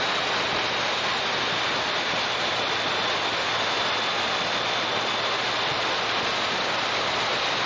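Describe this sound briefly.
Steady rush of wind noise on the camera microphone of a Yamaha MT-09 Tracer motorcycle riding at road speed, with a faint low hum beneath it.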